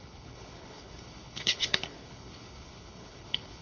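Small hard objects clicking and clacking: a quick cluster of clicks about halfway through and one faint tick near the end, against low room tone.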